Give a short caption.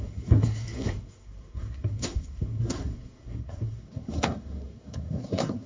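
A kitchen utensil clicking, knocking and scraping against a mixing bowl at an uneven pace as mango purée is stirred into the cream mixture bit by bit.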